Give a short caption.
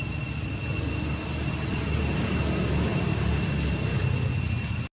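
Steady outdoor background noise.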